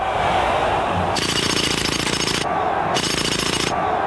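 Pneumatic jackhammer breaking up concrete, running in bursts of about a second with short changes in between.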